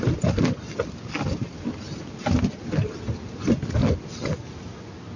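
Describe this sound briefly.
Open umbrella rustling and knocking as it is handled around a young horse: irregular soft knocks and rustles.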